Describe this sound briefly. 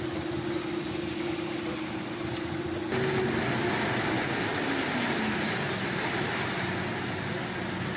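Engines running steadily with a low, even hum.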